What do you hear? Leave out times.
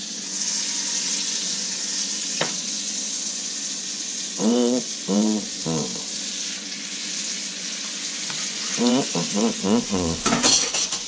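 Venison steak frying in olive oil and butter in a cast-iron skillet, a steady sizzling hiss, with a few sharp metal clinks of utensils against the pan or dishes.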